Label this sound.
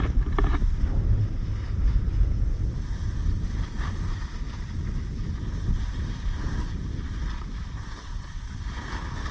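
wind noise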